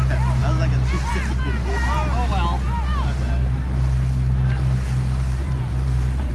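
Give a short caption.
Motorboat engine running with a steady low drone, under wind on the microphone and water rushing past the hull.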